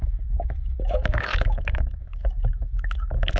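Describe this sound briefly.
Muffled underwater sound picked up by a GoPro through its waterproof housing: a steady low rumble with irregular gurgles, sloshes and knocks of water moving around the camera.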